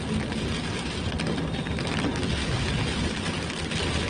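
Inside a moving car in heavy rain: a steady low rumble from the engine and tyres on the wet road, with rain hitting the roof and windscreen.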